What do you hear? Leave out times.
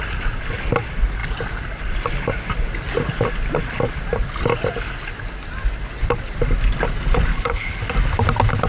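Plastic sit-on-top kayak being paddled through calm, gently lapping sea water into the shallows: a steady wash of water and wind with frequent knocks and clicks.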